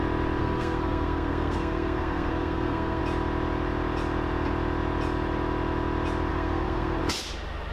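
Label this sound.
air compressor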